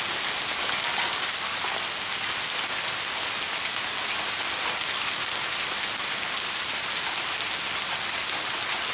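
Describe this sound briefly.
Steady rainfall.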